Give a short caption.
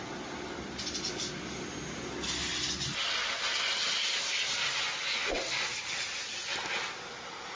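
Hair dryer blowing air onto a wet cat in a wire cage.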